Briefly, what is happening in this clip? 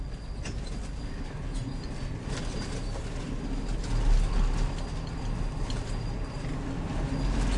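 Heavy motorhome driving: a steady low engine and road rumble that swells a little now and then.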